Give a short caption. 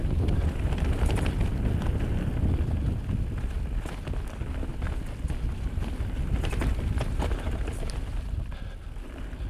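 Wind rushing over the camera microphone as a Giant Trance Advanced full-suspension mountain bike descends a dirt trail, with tyre rumble and frequent knocks and rattles from the bike over bumps.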